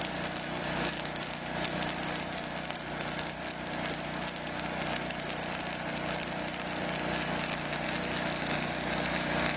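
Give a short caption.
Arc welding on structural steel.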